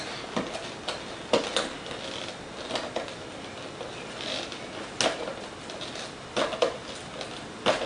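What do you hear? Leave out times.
A cardboard retail box being opened by hand: a string of light clicks, taps and rustles as fingers pick at the top flap and the packaging inside shifts.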